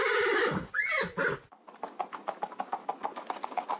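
A horse whinnies loudly, then gives a shorter second call, followed by the quick, even clip-clop of hooves at a gallop, about six beats a second.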